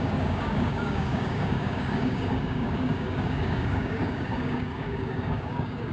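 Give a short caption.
VR Class Dr13 diesel locomotive running loudly as it passes close by.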